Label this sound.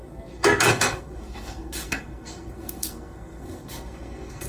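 frying pan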